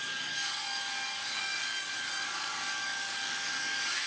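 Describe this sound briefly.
Table saw ripping a thick reclaimed hardwood board: a steady blade whine with the rasp of the wood being cut.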